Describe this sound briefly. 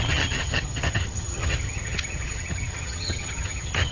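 A steady high-pitched insect drone, with short bird chirps here and there and scattered clicks and rustles of close handling.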